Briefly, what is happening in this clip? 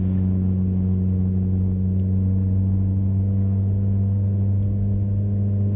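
Proton Inspira 1.8's four-cylinder engine heard from inside the cabin, pulling steadily uphill at around 2,500–3,500 rpm.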